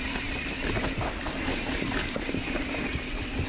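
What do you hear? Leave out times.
Mountain bike riding fast down a dirt singletrack: tyre noise on dirt and leaves, wind on the microphone, and repeated knocks and rattles as the bike hits bumps. A steady hum runs underneath and breaks off a few times.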